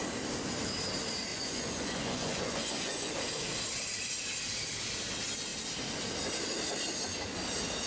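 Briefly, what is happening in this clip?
Double-stack container freight train rolling past at close range: steady clatter and rumble of the well cars' wheels, with high metallic wheel squeal from the curved track.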